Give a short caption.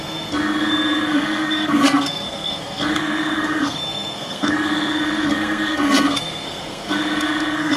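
Prusa Mendel RepRap 3D printer's stepper motors whining as the print head moves.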